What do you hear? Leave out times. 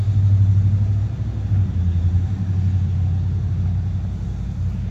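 The exhaust of a 1965 Shelby GT350 tribute car, running with a steady deep rumble at the rear.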